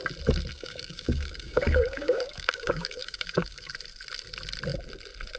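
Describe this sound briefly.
Water sloshing and gurgling heard underwater as a spearfisher swims over a reef, coming in uneven surges, with a few sharp clicks.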